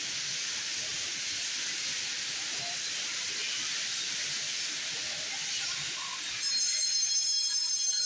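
Bumper car ride running with a steady, even hiss. About six and a half seconds in, a louder high-pitched electric whine joins it.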